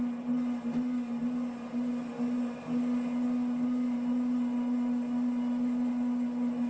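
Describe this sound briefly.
3-horsepower Omni blender running inside its closed sound-enclosure shield, blending carrots and water.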